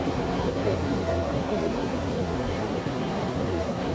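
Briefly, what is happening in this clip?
ATR 72's twin turboprop engines and propellers running steadily while taxiing, heard inside the cockpit as an even drone with several steady tones.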